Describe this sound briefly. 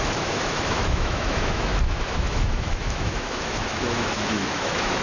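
Heavy rain pouring steadily onto pavement and parked cars, a dense hiss, with gusts of wind rumbling unevenly over the microphone in a thunderstorm.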